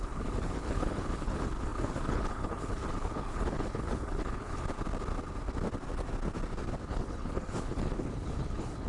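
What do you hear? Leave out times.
2022 Kawasaki KLR 650's single-cylinder four-stroke engine running steadily while the bike is ridden, through a Lexx slip-on exhaust, with wind rush on the microphone.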